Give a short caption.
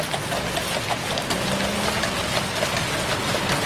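Horse-drawn tramcar going past.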